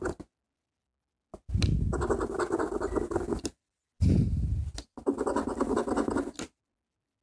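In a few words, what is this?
scratch-off ticket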